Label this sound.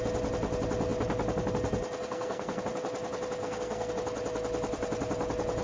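minigun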